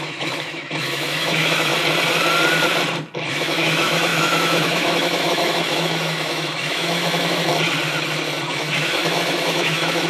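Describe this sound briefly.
The robot car's DC motors, one on each side, running steadily.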